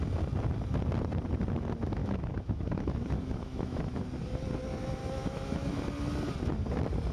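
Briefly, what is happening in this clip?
Honda CBR600 F2's inline-four engine running at speed, its pitch rising and dropping back several times with the throttle. It sits under heavy wind rush on the microphone.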